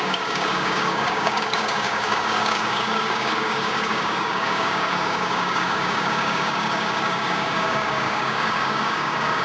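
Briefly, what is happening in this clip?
LARC LX amphibious vehicle's diesel engines idling steadily.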